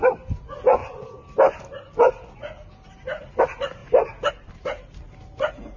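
Four-week-old puppy giving short, high-pitched whining calls: a quick run at the start, then single calls every half-second or so.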